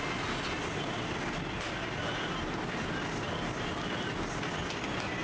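Steady loud machinery noise, heaviest in the low end, with a few faint knocks on top.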